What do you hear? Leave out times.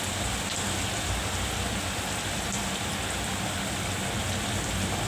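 Karanji deep-frying in hot oil in a steel pan over a low flame: a steady, even sizzle broken by a few sharp pops of spitting oil.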